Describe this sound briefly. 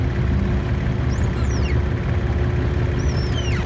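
A sailing yacht's inboard engine running in reverse while the boat backs into a berth.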